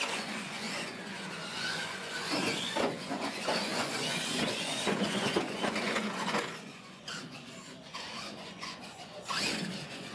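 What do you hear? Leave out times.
Two electric R/C monster trucks of the Tamiya Clod Buster kind racing: motors and gearboxes whining high, rising and falling in pitch, with knocks as they hit the ramps and jumps.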